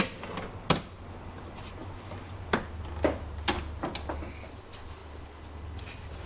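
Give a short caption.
Scattered sharp clicks and knocks of hand work on the engine.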